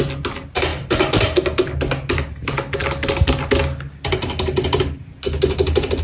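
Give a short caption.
Keys of a Sony BKE-2010 editing keyboard with stock dome switches being typed on fast with both hands: a dense run of short key clacks, broken by brief pauses a few times.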